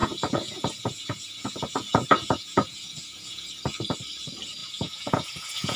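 Stone pestle knocking and grinding against a stone mortar as chilies and sweet soy sauce are crushed into sambal kecap: a string of sharp, irregular knocks, a few each second, the loudest near the start and about one and a half to two and a half seconds in.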